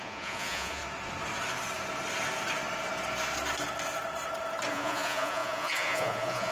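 Small roll-forming machine running: its drive motor and gear-driven forming rollers give a steady whine, with scattered light clicks as a flat steel strip feeds through the roller stands. A sharp metallic click comes about six seconds in.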